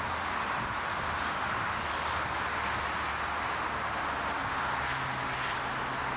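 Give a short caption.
Steady rushing jet engine noise from airliners on the runway.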